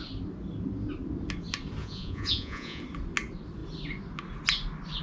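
Small birds chirping, a string of short high notes every half second or so, with a few sharp ticks among them.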